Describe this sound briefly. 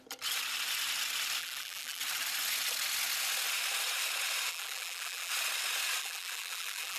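A few clicks and knocks.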